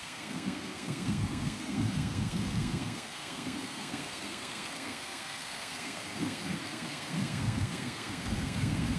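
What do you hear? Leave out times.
Fast-flowing water rushing: a steady hiss.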